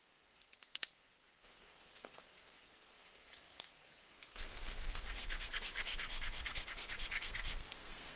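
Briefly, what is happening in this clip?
A few sharp snaps of dry twigs being broken.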